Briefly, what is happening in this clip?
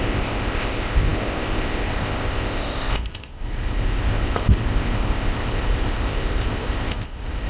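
Steady hiss of background noise on the recording.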